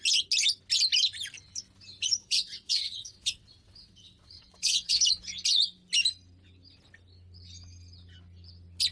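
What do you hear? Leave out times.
A flock of lovebirds chirping.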